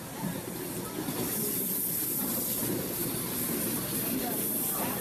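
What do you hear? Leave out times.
Inline speed skates rolling on a wooden rink floor, the wheel hiss rising and falling a few times as racers pass, over background chatter.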